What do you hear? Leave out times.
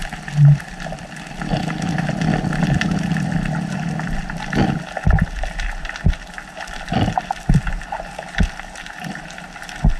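Underwater ambience: muffled water movement with scattered sharp clicks and knocks.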